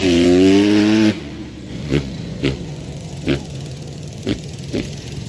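Small off-road vehicle engine revving hard close by, its pitch climbing twice, then cutting off abruptly a little over a second in. After that a fainter engine runs steadily, with a string of short loud blips every half second to a second.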